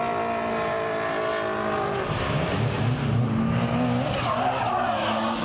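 Drift car sliding sideways under power: its engine revs, the pitch dipping and climbing again, and from about two seconds in its rear tyres squeal loudly as they spin and slide.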